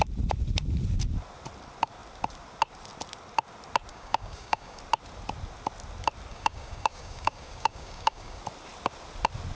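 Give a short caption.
Pestle pounding red chillies and garlic in a wooden mortar.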